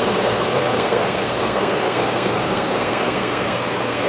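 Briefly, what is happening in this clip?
K&T milling machine running and milling CPVC plastic.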